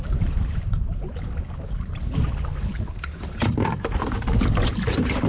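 Giant trevally landing in a plastic basket on the boat deck: one sharp knock about two-thirds of the way in, then a run of lighter knocks and slaps as it flaps. A steady low rumble lies underneath.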